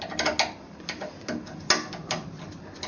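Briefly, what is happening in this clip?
Irregular metallic clicks, taps and knocks as a starter motor's reduction gear housing is clamped in a steel bench vise and a spanner is fitted to its output gear nut.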